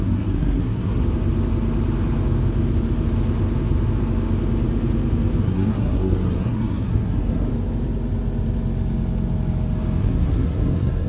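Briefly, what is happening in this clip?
Inside a MAZ 203 city bus under way: the Mercedes-Benz OM 926 LA six-cylinder diesel runs with a steady drone, mixed with road noise.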